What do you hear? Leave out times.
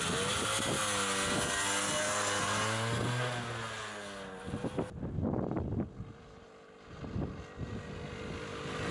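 Yamaha RX100's two-stroke single-cylinder engine running just after a kick start, revved again and again so that its pitch rises and falls.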